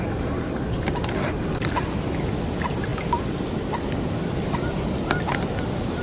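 Water trickling and lapping around a mute swan moving on a canal, with scattered small clicks and faint short chirps over a steady low rumble.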